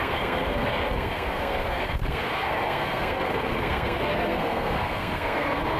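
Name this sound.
jet aircraft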